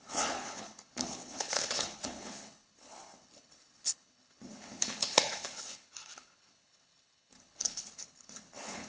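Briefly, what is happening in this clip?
A sheet of origami paper being folded and creased by hand on a wooden tabletop: irregular rustles and scrapes as fingers and fingernails slide along the paper and press the creases down, in short strokes with pauses between them.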